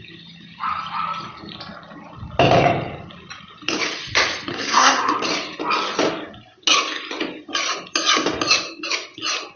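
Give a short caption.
Metal spoon stirring thick gravy in a metal pan, clinking and scraping against the pan in quick runs.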